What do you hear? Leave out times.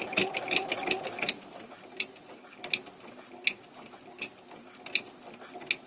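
Domestic electric sewing machine with a walking foot stitching through laminated cotton and grip mat.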